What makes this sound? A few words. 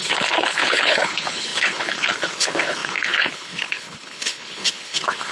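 sizzling meat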